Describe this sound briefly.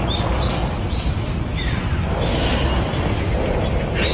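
Small birds chirping faintly.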